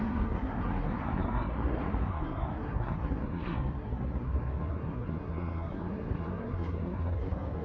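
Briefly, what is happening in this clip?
City street ambience: steady rumble of road traffic.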